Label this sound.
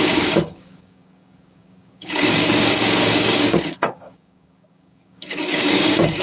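sewing machine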